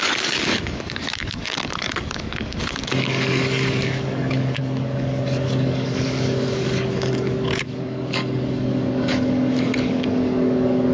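A plastic soft-bait package crinkling and rattling as it is opened. About two and a half seconds in, a steady motor hum of several tones starts suddenly and carries on, broken by a couple of sharp clicks.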